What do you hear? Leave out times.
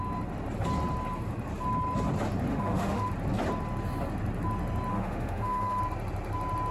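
Front-end loader garbage truck with a McNeilus body.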